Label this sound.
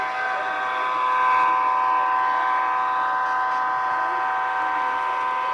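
train horn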